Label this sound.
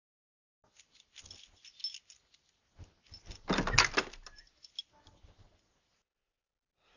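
keys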